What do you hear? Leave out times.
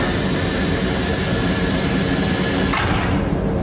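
Machinery noise from a PVC ball moulding line: a hiss that cuts in and out, a few sharp knocks, and a high whine that slowly falls in pitch.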